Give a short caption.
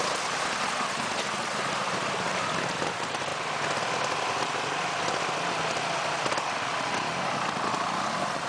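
Trials motorcycle engines running at low revs as the bikes climb a rocky stream bed, the pitch wavering a little with the throttle.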